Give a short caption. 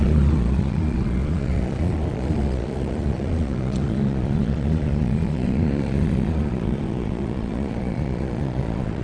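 Steady low rumble of a motor vehicle, swelling and easing a few times.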